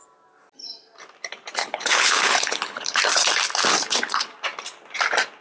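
A small plastic pack of laver seaweed being torn open and crinkled in the hands, a dense crackling for a couple of seconds followed by a few separate crinkles.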